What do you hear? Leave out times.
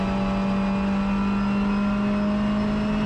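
Hot hatch race car's engine heard from inside the cabin, running hard at high revs.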